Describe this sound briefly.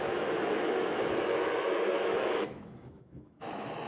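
Shortwave AM radio on 11780 kHz playing a weak signal buried in steady static hiss through the QODOSEN DX-286's speaker.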